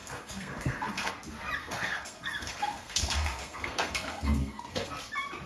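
Young puppies shut in a wire crate whimpering and whining in short falling cries, more of them in the second half, with scattered light clicks and a couple of dull bumps: the distress of puppies newly separated from their mother at weaning.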